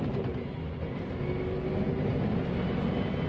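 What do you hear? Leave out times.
Mercedes-Benz O345 Conecto city bus heard from inside the cabin while driving: its diesel engine and Voith automatic transmission running under way, with road and body noise.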